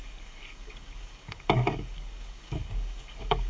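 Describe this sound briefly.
Wind rumbling on the microphone aboard a small fishing boat, with scattered knocks and thumps.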